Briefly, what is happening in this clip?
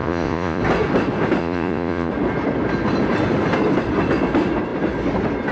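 Freight train of LPG tank cars rolling past, the steel wheels clicking over the rail joints in a steady clatter.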